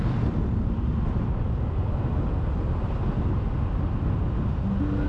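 Steady road and wind noise of a moving vehicle, heard from on board as it drives along a paved road, heaviest at the low end.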